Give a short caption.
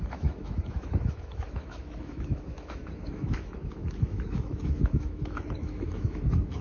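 Footsteps on a cobblestone street.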